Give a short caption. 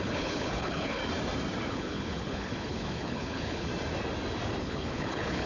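CSX coal train's hopper cars rolling past close by: a steady rumble with wheel clatter over the rail joints, and thin high squealing tones from the wheels that come and go.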